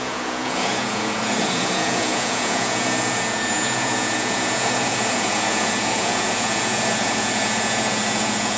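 Electric power trim/tilt pump of a Mercruiser Bravo sterndrive running steadily as it drives the trim cylinders and tilts the outdrive up. It gets louder about half a second in and winds down with a falling pitch near the end.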